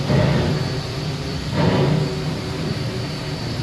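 C17 class steam locomotive standing in steam, letting off a steady loud hiss of steam with a low rumble, which surges twice about a second and a half apart.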